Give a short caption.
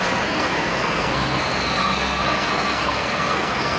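Rubber-tyred Translohr tram running along a city street amid steady traffic noise.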